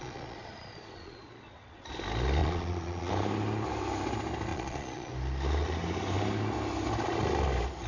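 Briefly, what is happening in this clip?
Semi truck's diesel engine revved hard and repeatedly. First comes a run of quick throttle blips.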